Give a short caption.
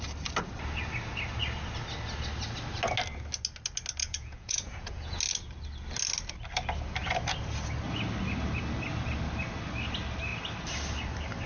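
Hand socket ratchet clicking in runs of quick even clicks as it turns the engine mount bolts, with scattered metallic knocks of the tool on the bracket.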